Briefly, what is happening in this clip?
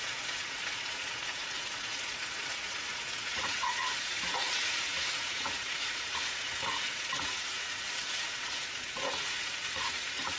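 Garlic, onion and cherry tomatoes sizzling in oil in a nonstick frying pan, stirred with chopsticks that click and scrape against the pan.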